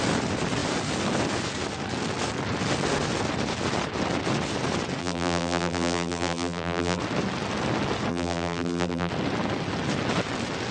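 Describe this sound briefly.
Steady rushing wind noise on the microphone of a camera riding on a racing buffalo cart, with the cart's running noise underneath.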